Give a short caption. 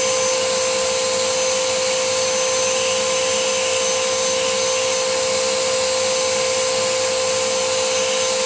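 Vacuum cleaner running at a steady pitch, its hose nozzle drawn along the rear vents of a PlayStation 3 Super Slim to suck dust out of them.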